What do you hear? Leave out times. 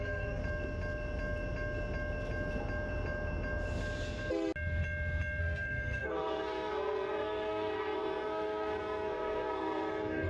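Freight train of autorack cars rolling past with steady wheel-on-rail noise.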